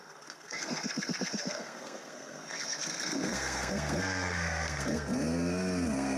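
Enduro dirt bike engine: a short run of rapid, evenly spaced pulses about half a second in, then from about three and a half seconds in it revs up and down loudly as the bike rides off.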